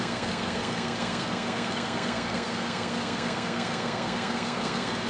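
Steady machine hum with an even hiss beneath it, unchanging throughout, with no distinct knocks or clicks.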